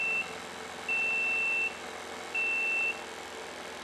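Flow-alarm buzzer on a TIG welding water chiller beeping a steady high tone, three times, the last beep cut short. It goes silent a little after three seconds in as the coolant flow comes up and the alarm switches off. The chiller's 12 V diaphragm pump runs faintly underneath.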